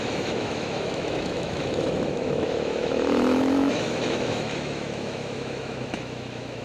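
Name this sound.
dirt bike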